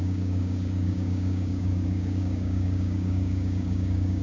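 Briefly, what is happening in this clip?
Steady low hum of room tone, with nothing else standing out.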